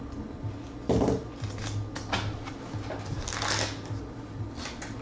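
Hands handling trading cards and a clear plastic card holder: a sharp knock about a second in, then scattered light clicks and a brief rustle of card and paper.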